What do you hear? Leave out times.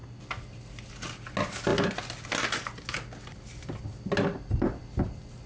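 Crinkling and rustling of a plastic-labelled mesh bag of sweet potatoes as potatoes are pulled out of it, with a few dull knocks as they are set into a glass bowl.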